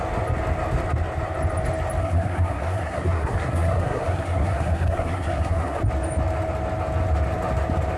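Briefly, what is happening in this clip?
O gauge model freight train rolling past: wheels rumbling and clicking over the rail joints, with a steady mid-pitched whine.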